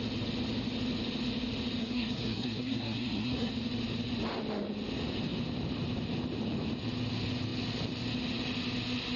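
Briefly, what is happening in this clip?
Six brushless motors of a hand-built DJI F550-style hexacopter spinning 10-inch propellers in flight, a steady buzzing hum heard from a camera mounted on the frame.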